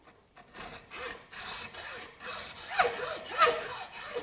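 Hacksaw cutting a Minn Kota PowerDrive trolling motor's composite shaft: a back-and-forth rasp of about two strokes a second that starts about a second in, with a couple of brief squeaks from the blade.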